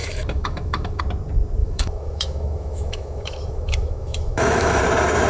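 Light, irregular clicks and taps of camp cooking gear being handled, about fifteen over four seconds, like typing. About three-quarters of the way through a steady hiss starts abruptly and carries on.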